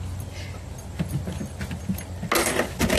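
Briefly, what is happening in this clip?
Labrador puppy moving about close by, with metal jingling from its collar and scattered light clicks and rustles.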